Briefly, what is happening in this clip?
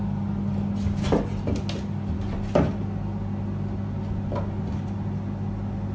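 A steady low hum with a few light, sharp taps scattered through it as a cat paws at a mirror.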